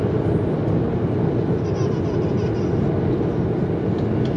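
Steady cabin noise inside a jet airliner on approach: the even, low-pitched rush of engines and airflow, unchanging throughout.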